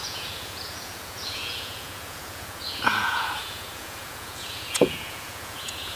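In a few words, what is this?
bottle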